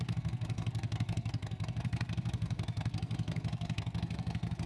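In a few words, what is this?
motorcycle engine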